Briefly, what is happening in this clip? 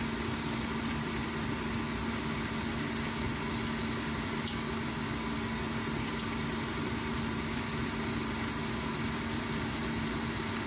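Kenwood stand mixer motor running steadily at speed 6, kneading a wet, 100%-hydration sourdough starter in its steel bowl; a constant motor drone with one unchanging pitch.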